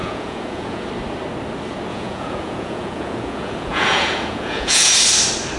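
A bodybuilder's hard, forced exhales while holding poses: a short hiss of breath about four seconds in, then a louder, longer one about a second later. It is posing breathing that, in his coach's view, he has to control a little more.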